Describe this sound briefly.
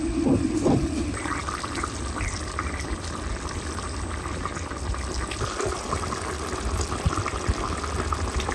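Liquid pouring steadily into a vessel.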